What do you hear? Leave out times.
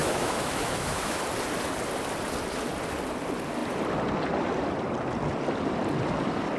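Rushing, churning river water with a steady hiss.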